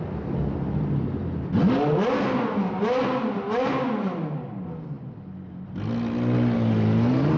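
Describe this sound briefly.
High-revving supercar engines, among them a Ferrari 430 Scuderia's V8, accelerating hard. The pitch climbs and drops again and again as they shift up through the gears.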